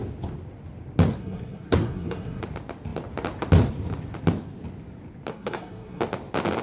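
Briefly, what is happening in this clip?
Aerial firework shells bursting in a string of sharp bangs at uneven intervals.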